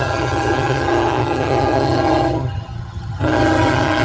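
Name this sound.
train horn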